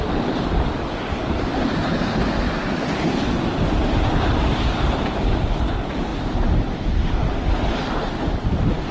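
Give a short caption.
Sea waves breaking and washing over rocks in surging rushes, with wind buffeting the microphone.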